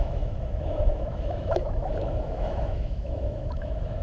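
Shallow water sloshing and lapping at the shoreline over a low steady rumble, with one sharp click about one and a half seconds in.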